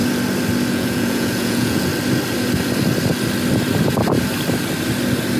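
Pressure washer running with a steady drone, with a short clatter of knocks about four seconds in.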